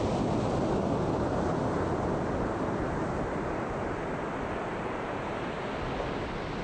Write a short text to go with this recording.
Sound wave, In the beach, Zoom H6 +Rode NT4